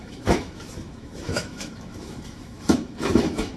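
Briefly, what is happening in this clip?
Cardboard box being opened and its contents handled: a string of separate knocks, scrapes and rustles.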